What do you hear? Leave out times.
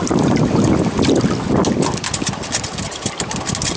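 Wind buffeting the microphone and water moving against a wooden boat's hull.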